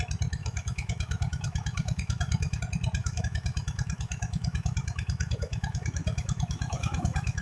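Small engine running steadily with an even, rapid chugging beat, about a dozen beats a second. Faint water splashing comes in during the last couple of seconds.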